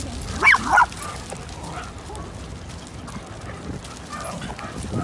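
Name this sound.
dog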